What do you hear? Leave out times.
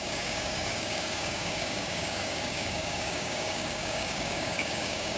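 Coil nail welding machine running steadily: a constant mechanical noise with a few faint clicks.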